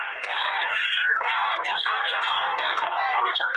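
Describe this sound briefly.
Speech from an unclear recording of a phone conversation played back, the voices thin and telephone-like and hard to make out.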